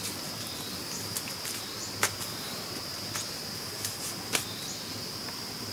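Steady, high-pitched insect drone, with a few sharp, light clicks scattered through it.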